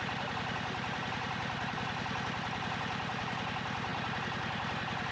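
The hydraulic drilling rig's engine running steadily with a rapid, even beat, powering the rig.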